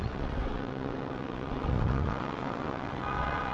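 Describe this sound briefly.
Motorcycle riding through city traffic: the engine runs under a steady rumble of wind and road noise on the rider's camera microphone.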